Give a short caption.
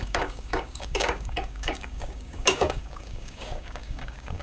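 Several people eating chicken curry and fried rice with their hands: wet chewing, lip smacks and squelching of rice being mixed with gravy, heard as a run of irregular short clicks and wet smacks.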